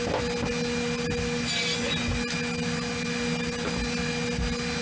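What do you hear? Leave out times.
A woodworking shop machine runs steadily with a low hum. Wooden boards knock and clatter now and then as they are handled, with a few short rasping bursts among them.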